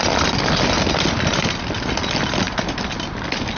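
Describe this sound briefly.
Folding camping wagon rattling and crunching as its wheels roll over a rough dirt-and-gravel track.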